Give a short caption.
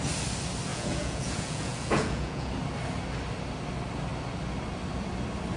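Steady low machinery hum.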